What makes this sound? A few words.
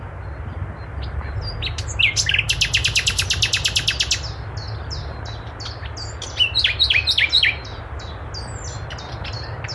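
songbird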